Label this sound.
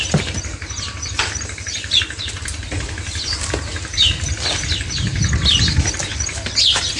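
bird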